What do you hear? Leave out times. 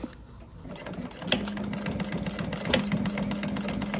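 Industrial sewing machine stitching through the bag's fabric.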